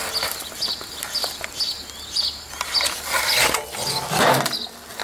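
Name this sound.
bird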